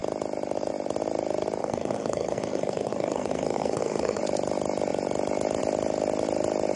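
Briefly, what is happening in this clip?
Two-stroke chainsaw running, its engine revved up and down over and over.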